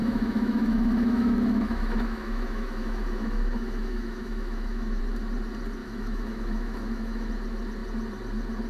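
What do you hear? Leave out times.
Car driving, heard from inside the front wheel well: steady tyre and road noise.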